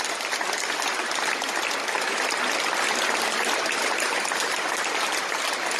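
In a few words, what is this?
applause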